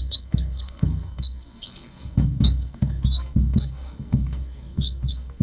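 Whiteboard marker squeaking and tapping on a whiteboard as a word is written by hand, in many short irregular strokes with brief high squeaks.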